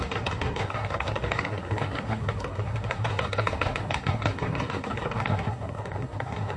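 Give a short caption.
Wooden spinning wheel turning steadily while wool is spun into yarn: a continuous mechanical whirr with a fast, even rattle.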